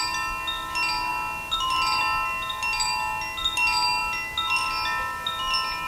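Koshi wind chime, a bamboo tube with tuned metal rods inside, swung gently by hand: soft, irregular strikes of several clear high tones that ring on and overlap.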